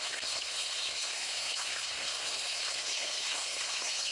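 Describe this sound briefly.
Small spring of water trickling and splashing over wet stones in a steady rush.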